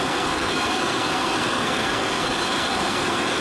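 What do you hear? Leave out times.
A bike's engine running steadily and loud, an even rushing noise with a constant high-pitched whine over it.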